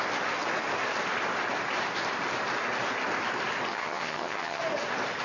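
Theatre audience applauding steadily, with a brief falling tone about four and a half seconds in.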